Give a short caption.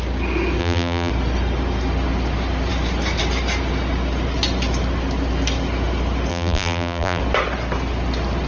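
Scattered clicks and taps of a knife and hands working raw chicken pieces in a plastic bowl, over a steady low hum.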